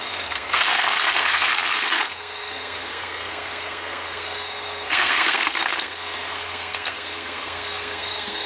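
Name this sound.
vacuum cleaner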